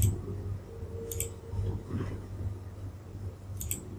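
Three faint computer mouse button clicks, spaced a second or more apart, over near silence.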